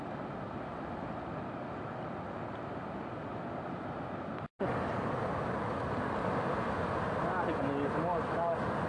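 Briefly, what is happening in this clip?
Fast river water rushing over a low weir and rapids, a steady even rush.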